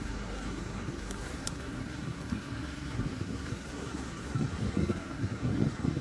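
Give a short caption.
Motorboat engine running steadily as the boat moves across the water.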